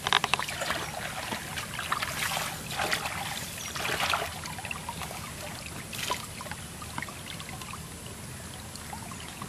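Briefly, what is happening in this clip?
Water sloshing and splashing as bare feet and hands wade and work in a shallow, muddy field channel, in irregular bursts.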